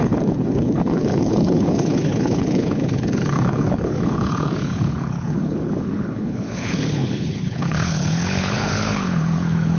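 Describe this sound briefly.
Yamaha YFZ450 quad's single-cylinder four-stroke engine running and revving up and down.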